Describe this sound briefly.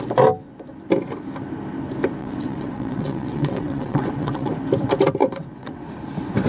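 Screwdriver turning and tightening the metal terminal screws on a hard-wired RV surge protector, making irregular small clicks and scrapes.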